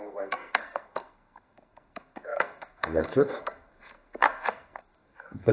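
Irregular sharp clicks and light knocks, several a second at times, from hands handling the phone and its plugged-in microphone cable. A man's voice speaks briefly at the start, a little after halfway, and again near the end.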